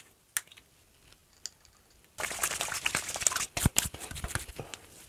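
A few light clicks as the screw cap of an aftershave splash bottle is twisted open. About two seconds in comes a crackly stretch of wet rubbing and patting as the splash is worked onto the face with both hands, with a couple of firmer slaps near the middle of it.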